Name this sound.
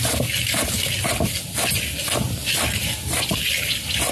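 kitchen utensil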